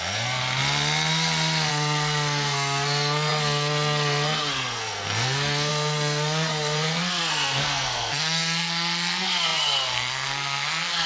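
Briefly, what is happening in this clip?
Chainsaw carving into a wooden tree stump.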